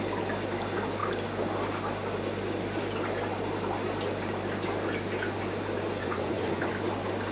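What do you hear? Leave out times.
Aquarium water circulating: a steady watery wash with scattered small drips and ticks, over a constant low hum.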